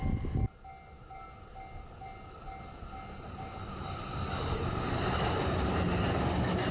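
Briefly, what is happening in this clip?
An E235-series Yamanote Line electric train passes over the level crossing.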